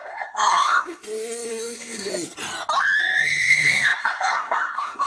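Human reaction to a mouthful of chilli powder: a low drawn-out groan, then a loud high-pitched scream about two and a half seconds in, held for about a second, with choppy laughter near the end.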